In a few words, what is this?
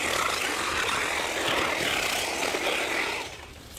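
hedge trimmer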